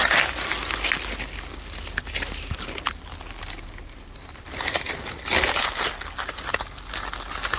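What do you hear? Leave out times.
Dry fallen leaves crackling and rustling as they are disturbed, in two longer bouts.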